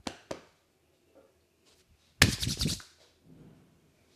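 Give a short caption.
Sharp percussive cracks from a hands-on massage: two single cracks.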